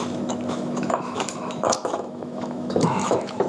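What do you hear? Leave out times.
Two people eating close to the microphone: chewing and crunching, with frequent small clicks of chopsticks against bowls and dishes.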